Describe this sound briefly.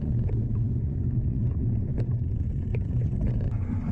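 Ride noise on a mountain-bike-mounted action camera: wind buffeting the microphone and tyres rolling over a dirt trail, a loud steady rumble with scattered clicks and rattles.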